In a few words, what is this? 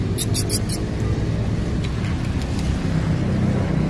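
squeak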